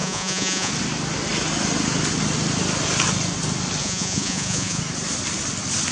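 Steady outdoor background noise: a low hum with a hiss over it, a little louder around the middle.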